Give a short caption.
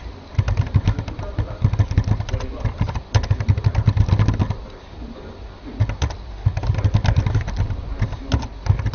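Computer keyboard being typed on: runs of quick key clicks with short pauses between them.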